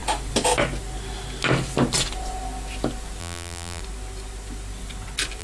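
A handful of sharp clicks and taps from small hand tools on a dome-light fitting's metal frame: flush side cutters snipping a resistor lead and being handled, the loudest snaps about one and a half seconds in.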